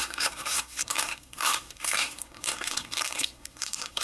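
Cardboard box and small plastic zip bag handled by hand while being unpacked: irregular short bursts of rustling and crinkling.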